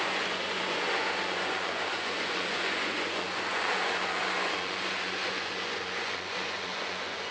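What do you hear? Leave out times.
Dutch level-crossing bells ringing steadily while a LINT 41 diesel railcar approaches, passes and fades away.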